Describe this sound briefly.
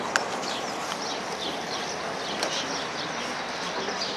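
Small birds chirping repeatedly over a steady outdoor background hiss.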